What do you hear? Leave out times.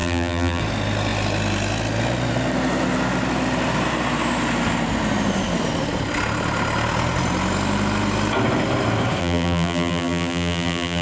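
John Deere 5603 tractor's diesel engine running as it drives and works its 542 front loader on gravel, the engine speed rising and falling several times.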